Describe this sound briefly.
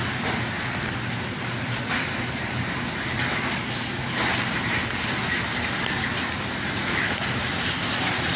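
Steady supermarket background noise: a low hum under an even hiss.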